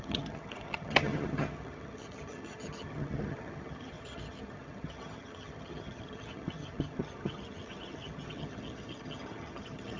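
Felt-tip marker writing and drawing on a whiteboard, faint scratchy strokes, with one sharp tick about a second in and a few lighter ticks around seven seconds.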